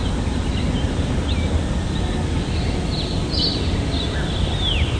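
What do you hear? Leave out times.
Distant jet airliner giving a steady low rumble that slowly fades, with short bird chirps and the odd trill scattered throughout.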